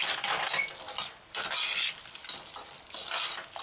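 Metal spoon stirring a thick chickpea and saltfish stew in an aluminium pot, scraping against the pot in a quick, irregular series of strokes.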